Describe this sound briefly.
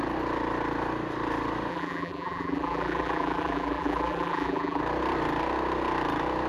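1996 Kawasaki KLR250's single-cylinder four-stroke engine running as the bike rides along.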